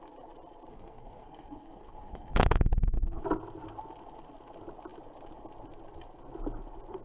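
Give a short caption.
Steady underwater drone with several faint steady tones, picked up through a camera housing.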